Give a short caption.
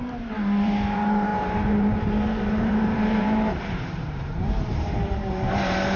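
Rally car engines at full throttle on a tarmac stage, revving high and stepping up and down through the gears.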